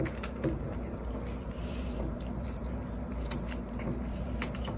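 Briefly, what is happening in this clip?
Singapura cat biting and gnawing at a dried capelin, giving faint, irregular small clicks and crunches.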